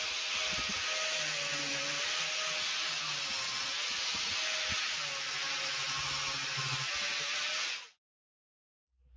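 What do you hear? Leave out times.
Electric angle grinder with a sanding disc running steadily while grinding and shaping a wooden block, its motor whine wavering slightly in pitch.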